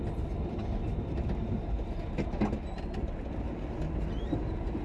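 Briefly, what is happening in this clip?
A car being driven: a steady low rumble of engine and road noise, with scattered small clicks.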